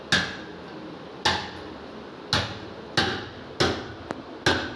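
A cleaver striking the lid of a tin of coconut milk to cut it open: about seven sharp metal-on-metal knocks, unevenly spaced half a second to a second apart.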